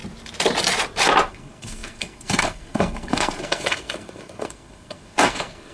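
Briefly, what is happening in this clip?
Cardboard box being handled and a plastic bag wrapped around a pair of small speakers rustling and crinkling in irregular bursts.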